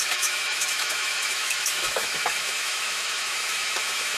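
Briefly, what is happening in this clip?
Scattered sharp knocks and clicks of hand tools working against a bathtub, a few of them loud, over a steady hiss.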